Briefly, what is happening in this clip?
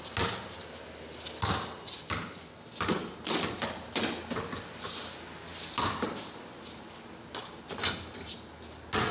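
A basketball bouncing on a concrete court: a string of sharp, irregularly spaced thumps, some louder than others, with a short echo off the surrounding walls.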